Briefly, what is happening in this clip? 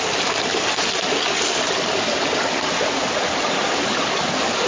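Small rocky rainforest stream trickling and running over stones, a steady water noise.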